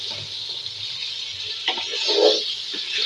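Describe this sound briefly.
Cauliflower, carrots and potatoes sizzling in hot oil in a metal pot while a spatula stirs them, with irregular knocks and scrapes of the spatula against the pot.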